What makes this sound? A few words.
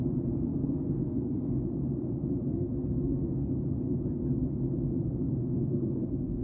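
airliner cabin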